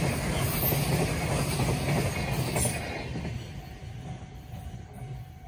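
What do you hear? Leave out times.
EH500 electric freight locomotive hauling a long train of Koki 100-series container wagons past at close range.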